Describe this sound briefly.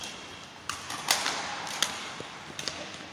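Badminton rackets hitting a shuttlecock in a rally: several sharp, irregularly spaced hits ringing in a large hall.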